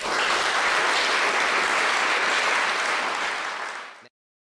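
Audience applauding, a dense even clapping that cuts off abruptly after about four seconds.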